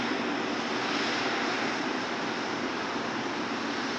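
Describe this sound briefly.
Jet airliner engines running, a steady rushing noise with a faint constant hum underneath and no marked rise or fall.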